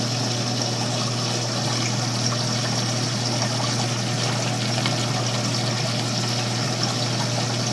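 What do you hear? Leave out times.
Water pouring and trickling through a reef aquarium's sump, over a steady low hum from the pumps.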